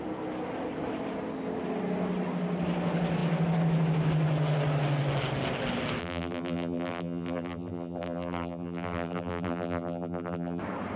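Piston-engined World War II fighters with Rolls-Royce Merlin V12 engines flying past, their engine drone swelling to its loudest about three to four seconds in and dropping in pitch as they go by.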